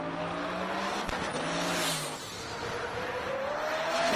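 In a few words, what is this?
race car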